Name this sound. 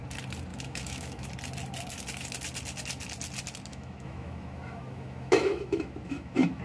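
plastic sachet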